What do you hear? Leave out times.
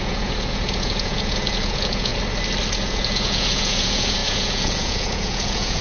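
Isuzu water tanker truck's diesel engine idling steadily.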